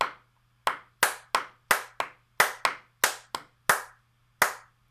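Hand claps, about a dozen, kept to a steady tempo as two people try to clap together over a remote audio link. Several land in close pairs a fraction of a second apart, so the two are not quite together.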